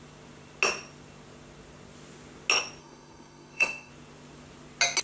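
Metal spoon clinking against the rim of a glass dessert cup while diced strawberries are spooned in: five sharp, briefly ringing clinks, the last two close together near the end.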